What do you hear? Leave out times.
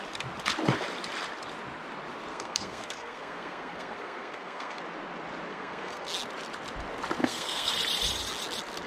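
Steady rush of flowing river water.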